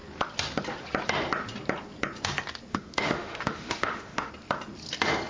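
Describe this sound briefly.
Food preparation: raw pork being mixed by hand in a stainless steel bowl, with a steady run of clicks, knocks and wet sounds.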